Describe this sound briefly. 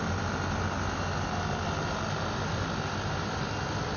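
Panasonic outdoor air-conditioner unit running steadily, its compressor humming and condenser fan turning. The compressor is now starting and running on a newly fitted capacitor.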